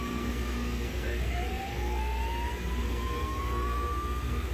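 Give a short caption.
Loram rail grinder working the rail as it passes: a heavy, steady engine rumble with the grinding of its stones against the rail.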